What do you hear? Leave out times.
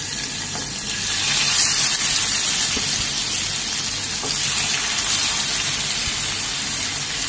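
Marinated fish steaks sizzling as they shallow-fry in hot coconut oil in a pan.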